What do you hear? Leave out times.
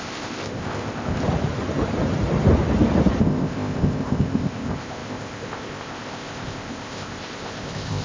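Steady rain with rolls of low thunder.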